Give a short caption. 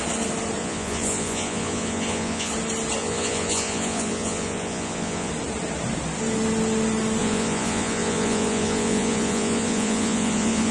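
Shibaura Machine TD 150 injection molding machine running through its preform-molding cycle.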